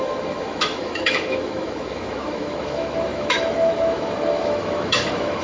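A steel bowl and utensils clinking against cookware four times, light and well spaced, as rice water is sprinkled by hand over the layered rice in a pot.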